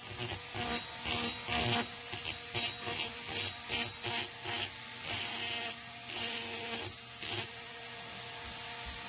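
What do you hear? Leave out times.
A small high-speed rotary tool runs steadily while its bit grinds a chamfer on the port edges of a two-stroke chainsaw cylinder, in repeated short passes of rasping contact.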